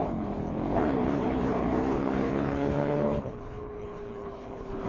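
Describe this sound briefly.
Dirt bike engine running under an onboard camera, its pitch rising and falling again and again as it revs and shifts through the gears, with other dirt bikes riding close by.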